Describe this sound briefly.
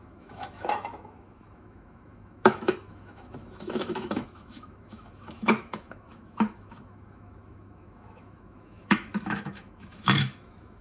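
Plastic clacks and scraping as a Thermomix TM5's lid is fitted onto the mixing bowl and its clear plastic measuring cup is set into the lid opening. There are several sharp knocks.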